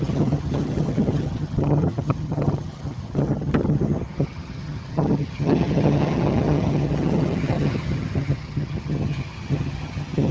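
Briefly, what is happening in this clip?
Heavy ocean swell breaking and surf washing up the beach, with strong wind buffeting the microphone.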